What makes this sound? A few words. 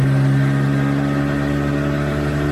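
outboard motor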